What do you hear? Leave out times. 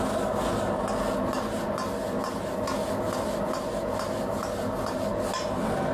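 Fried rice being tossed in a steel wok over a high gas flame: a steady rush of the burner and dry rice sliding on the hot metal, the rice frying without oil.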